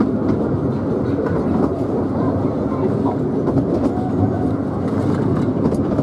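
Narrow-gauge train running along the track, heard from aboard an open carriage: a steady rumble and rattle of wheels on rails, with occasional clicks over rail joints.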